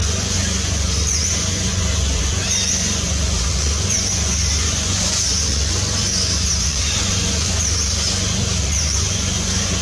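Steady outdoor background noise: a low rumble that swells and fades about once a second, under a constant high hiss that dips at regular intervals.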